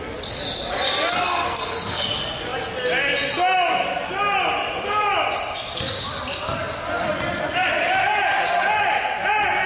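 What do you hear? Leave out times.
Basketball being dribbled on a hardwood gym floor during play, the bounces echoing in a large hall, mixed with indistinct shouts and chatter from players and spectators.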